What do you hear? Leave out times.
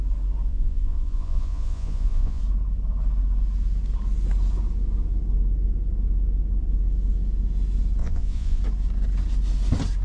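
2009 Chevrolet 3500HD pickup engine idling steadily, with a couple of sharp clicks.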